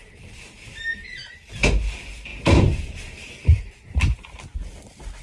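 A door being opened and shut with several knocks and thuds. The loudest thud comes a little under three seconds in.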